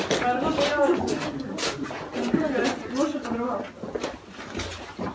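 Speech: several young voices talking over one another, with no clear words.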